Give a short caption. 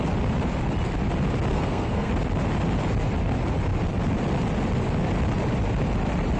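A dense, unbroken barrage of firework explosions, so many blasts so fast that they merge into one loud, steady rumble.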